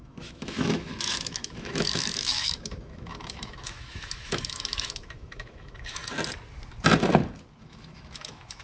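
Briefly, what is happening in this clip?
Irregular handling noises as a fish is reeled in and landed beside a kayak: a spinning reel turning, knocks and rustles, and water splashing.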